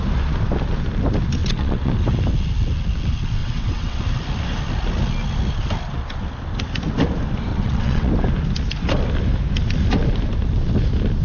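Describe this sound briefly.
Wind buffeting the microphone over a steady low rumble, with scattered clicks and knocks, as from a cyclocross bike ridden over rough ground.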